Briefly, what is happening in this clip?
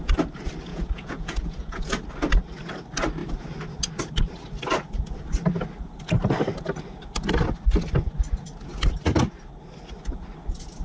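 Spark plug wire boots being pulled off and pushed onto the towers of a GM 3800 V6 coil pack.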